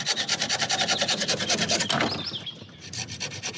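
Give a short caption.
Hand tool rasping on bamboo poles.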